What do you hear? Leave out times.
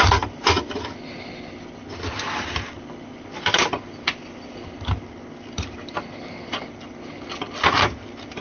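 Plastic clicks and knocks as the housing of a Unitra ZRK MK 121 cassette recorder is prised open and handled. They come a few at a time with quiet gaps between.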